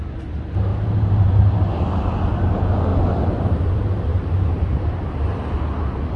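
Low, steady rumble of a passing motor vehicle that comes in suddenly about half a second in, swells, then slowly fades.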